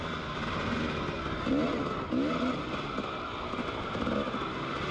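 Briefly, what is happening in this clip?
Dirt bike engine running hard, its revs rising and falling over and over as the throttle is worked along a rough trail.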